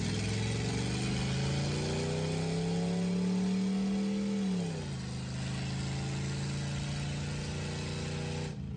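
Small-block Chevy 350 V8 heard from inside the Blazer's cab as it accelerates. The engine note climbs steadily for about five seconds, drops back, and then holds a steady note at cruise. By the owners' account it is running smoother now that the leaking rear intake gasket, blamed for a misfire, has been replaced.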